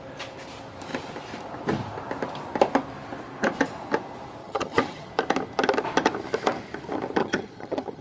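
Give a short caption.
Irregular small clicks and taps as a fuel line and its fittings are handled and fitted to an inline fuel filter under a car.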